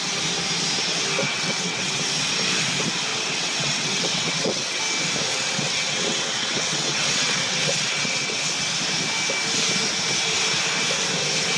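Fighter jets' engines running on the ground: a steady, even jet rush with a thin high whine.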